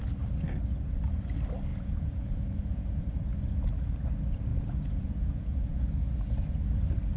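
Steady low rumble of harbour ambience, with wind on the microphone. A few faint ticks come through as the fishing line and a small metal jig are handled, and a short rustle sounds near the end.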